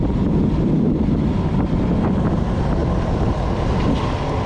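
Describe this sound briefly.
Two-stroke engine of a Beta 300 enduro motorcycle being ridden, revving up and down with the throttle.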